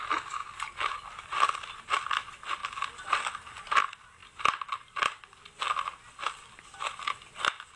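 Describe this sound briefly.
Close-miked chewing of a mouthful of dry sesame seeds: dense, irregular crunching and crackling that goes on without a break.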